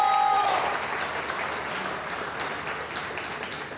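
Large audience applauding, loudest at the start and steadily dying away. A long, held shout from someone in the crowd rings over the clapping in the first second.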